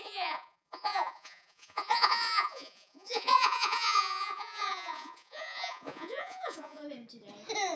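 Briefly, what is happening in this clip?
A young boy laughing and squealing in a string of short high-pitched bursts.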